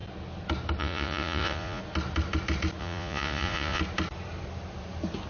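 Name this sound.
clicks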